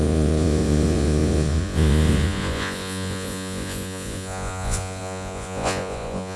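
BMW superbike engine running at a steady low pitch, then winding down with a falling note and stopping about two seconds in. After that come quieter garage sounds with two sharp knocks near the end.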